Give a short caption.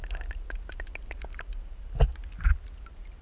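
Water sloshing and gurgling around a camera held under the surface, muffled.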